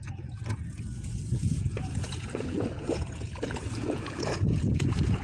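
Wet gill net being hauled hand over hand into a small outrigger boat: water splashing and dripping off the mesh, with many short knocks and rustles as the net comes over the side.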